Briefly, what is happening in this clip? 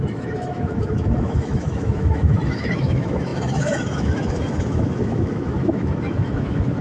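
Steady engine and running-gear rumble from on board a moving military vehicle, heavy in the low end, with wind noise on the microphone.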